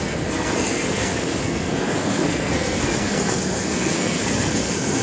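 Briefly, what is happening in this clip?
Freight train cars (boxcars, tank cars and covered hoppers) rolling past at close range, their steel wheels running steadily on the rails, with a thin steady high tone over the wheel noise.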